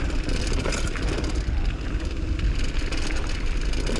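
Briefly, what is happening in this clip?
Mountain bike riding fast downhill on dirt singletrack: tyres rolling over dirt and stones.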